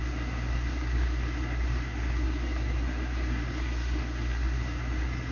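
Steady electrical hum: an unchanging low drone with a few faint higher tones over an even hiss, with nothing else happening.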